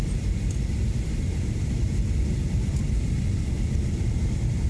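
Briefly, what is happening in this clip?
Steady low rumble of a jet airliner's engines and airflow heard from inside the cabin during the landing approach, with a faint steady high whine above it.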